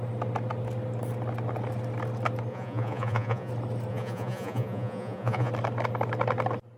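A stir stick clicking and scraping against the sides of a clear plastic cup as microballoon powder is mixed into liquid resin. The strokes come quicker near the end, over a steady low hum. The sound stops abruptly near the end.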